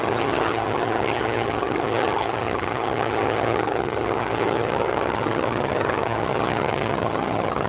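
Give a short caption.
AgustaWestland AW139 helicopter flying low and close, its five-blade main rotor and twin turboshaft engines making a loud, steady sound with a steady high whine on top.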